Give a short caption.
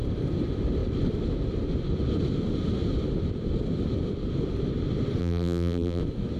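Heavy wind rumble on the microphone of a moving motorcycle, with the bike's engine and road noise running steadily underneath.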